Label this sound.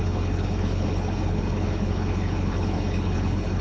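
fire engine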